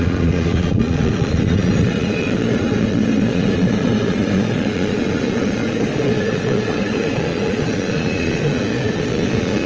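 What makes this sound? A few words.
freight train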